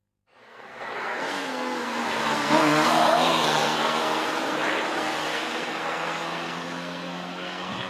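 Fiat Cinquecento hillclimb car's engine running hard at high revs as it drives through a corner, fading in after a brief dropout near the start, loudest about two and a half seconds in, then easing off slowly.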